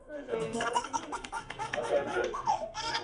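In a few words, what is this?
baby laughter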